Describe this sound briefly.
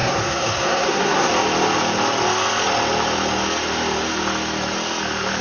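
Cordless drill running steadily, driving a drill bit held on the lathe's tool post to bore a grub-screw hole into a metal adaptor, with its motor pitch wavering slightly under the cutting load.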